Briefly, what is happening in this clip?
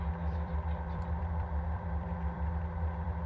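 Steady in-cabin noise of an Airbus A319 in flight: a constant low drone of the jet engines and rushing air, with a few steady hums running through it.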